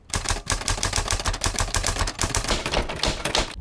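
Rapid run of typewriter keystrokes, about six sharp clicks a second, starting just after the beginning and stopping shortly before the end.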